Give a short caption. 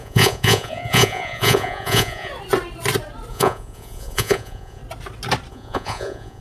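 Kitchen knife chopping an onion on a plastic cutting board.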